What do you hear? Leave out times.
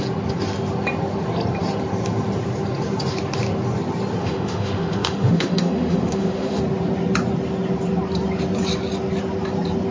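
Cutlery and dishes clinking, with spoons and utensils knocking against bowls.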